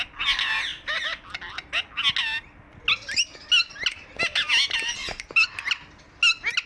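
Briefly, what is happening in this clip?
Indian ringneck parakeets chattering: a busy, loud run of short squawks, chirps and whistled glides.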